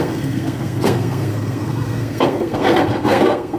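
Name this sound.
door hinge wheel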